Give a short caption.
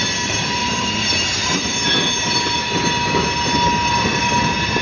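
CSX freight train of flatcars loaded with steel coils rolling past, its wheels squealing in several steady high-pitched tones over a continuous rumble and clatter of the cars, as the train takes the curve where it turns from eastbound to northbound.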